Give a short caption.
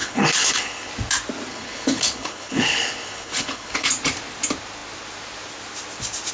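Small parts of a model locomotive being handled and fitted together by hand: irregular clicks, taps and rubbing.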